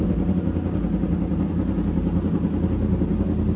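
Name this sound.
motorcycle exhaust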